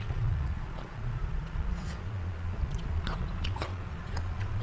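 A person chewing crunchy salad and raw vegetables close to the microphone: many short, crisp crunches and mouth clicks scattered irregularly, over a steady low hum.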